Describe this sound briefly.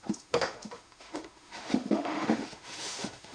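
Hands unboxing a ThinkFun Circuit Maze game: scattered hard taps and clicks of the box and its contents being handled.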